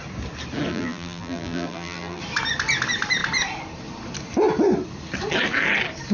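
Toy fox terrier giving short barks, two quick ones about four seconds in and more just after, while playing with a toy. A little before, a rapid run of high squeaks.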